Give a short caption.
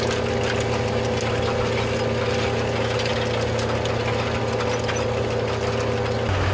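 Farm tractor's diesel engine running steadily while pulling a potato planter through a field. It is heard in several cut-together shots.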